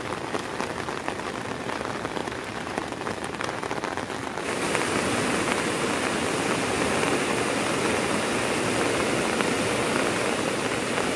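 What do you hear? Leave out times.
Muddy floodwater in a swollen river rushing and churning, a steady loud rush of water.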